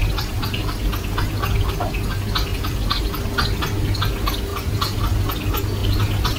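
Ginger cat lapping water from a glass bowl: faint, quick, regular laps at about four a second.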